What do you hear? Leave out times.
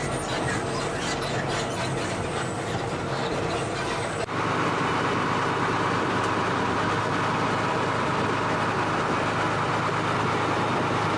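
Engine of a river tour boat running steadily under way, a loud drone mixed with rushing air and water noise.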